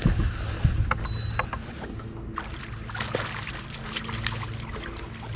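A crappie being landed and handled in a fishing boat: scattered light clicks and knocks over a steady low hum.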